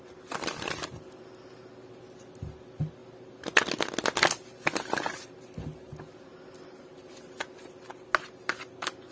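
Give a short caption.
A deck of oracle cards being shuffled by hand.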